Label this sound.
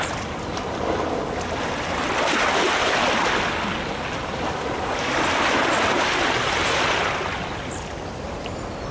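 ocean waves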